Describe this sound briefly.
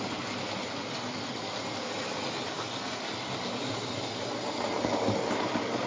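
Hornby Dublo three-rail model trains running on loose-laid tinplate track: a continuous rattling clatter of wheels on the rails, swelling louder several times as trains pass close by.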